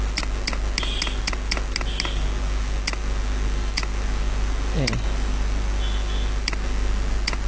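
Computer mouse clicking: about a dozen sharp single clicks, quick at first, about four a second, then spaced out, as the clone stamp tool is used. A steady low hum runs underneath.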